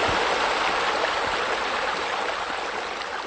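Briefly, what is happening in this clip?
Water running and splashing steadily.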